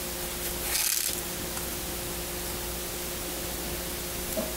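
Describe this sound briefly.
Metene TD-4116 blood glucose meter beeping.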